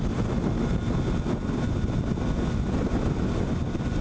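Heavy wind rush over the microphone on a Triumph Tiger 800 XCa at highway speed, over the steady hum of the motorcycle's inline-three engine running at cruising revs.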